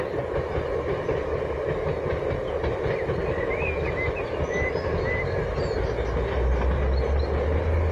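Distant train running across a viaduct, a steady rumble, with small birds chirping in the middle. A deeper low rumble swells from about six and a half seconds in.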